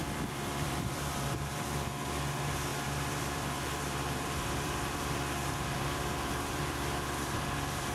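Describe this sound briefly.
Motorboat engine running steadily while the boat cruises on calm water, with wind and water noise.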